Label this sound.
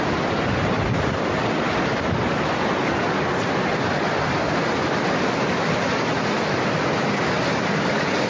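rushing water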